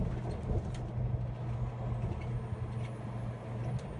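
Truck engine droning steadily at highway cruising speed, heard inside the cab, with tyre and road noise and a few light clicks.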